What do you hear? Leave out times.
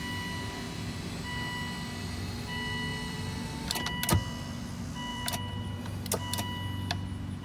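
Volvo XC90 power-seat motors whirring as the seat switches are worked.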